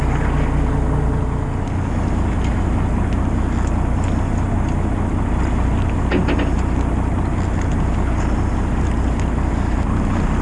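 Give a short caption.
Fishing boat's engine running with a steady low drone.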